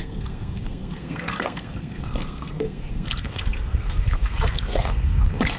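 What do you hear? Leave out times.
A blue catfish splashing at the surface beside a plastic kayak as it is brought alongside, with scattered short splashes and knocks over a steady low rumble.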